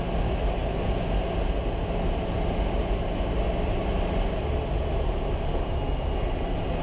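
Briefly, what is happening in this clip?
Race car engine running hard at track speed, heard from inside the stripped, caged cockpit, mixed with heavy wind and road noise. The engine note moves up and down in pitch several times through the stretch.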